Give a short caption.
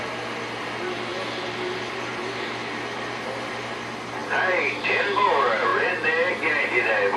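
Galaxy Saturn base radio's speaker giving a steady hiss of receiver static, broken by two stretches of voices coming in over the air.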